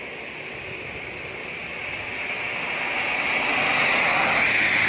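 Car passing close by on a wet road. Its tyre hiss builds to a peak about four and a half seconds in, then fades.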